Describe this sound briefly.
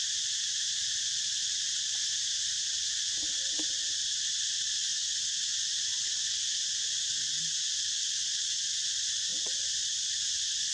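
Steady, unbroken drone of an insect chorus, with several high-pitched layers.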